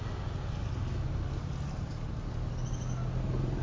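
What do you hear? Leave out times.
Car engine and road noise heard from inside the cabin while driving slowly along a town street: a steady low hum.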